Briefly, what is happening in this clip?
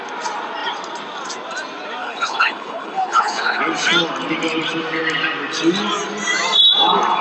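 Scattered shouting voices and crowd noise echoing in an arena during a college wrestling bout, with short knocks and slaps from the wrestlers' hand fighting and footwork on the mat.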